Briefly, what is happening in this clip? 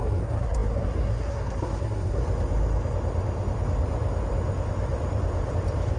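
Steady low rumble of a semi truck's engine and road noise, heard inside the cab while driving at highway speed.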